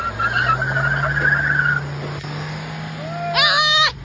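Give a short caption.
Mahindra Bolero's diesel engine pulling away under load, a steady low hum that rises slightly.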